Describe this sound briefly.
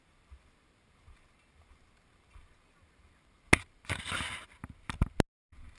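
Bicycle riding over a dirt and gravel trail, heard from a camera mounted on the bike or rider: a steady low rumble from the tyres and wind on the microphone, with scattered rattles and knocks over bumps.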